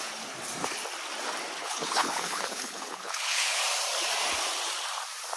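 Small sea waves washing and hissing on the shore, with a fuller wash about three seconds in. Some wind buffets the microphone.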